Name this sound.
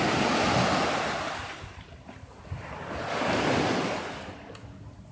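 waves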